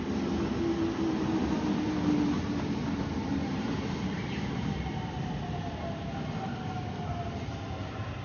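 Toei Shinjuku Line train at the platform, with a loud rumble of wheels and running gear under a motor whine that falls slowly in pitch, as a train does when it brakes into the station.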